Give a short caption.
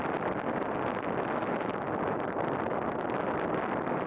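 Racing quad running hard at speed, its engine noise blended into a steady, loud rush of wind buffeting the microphone.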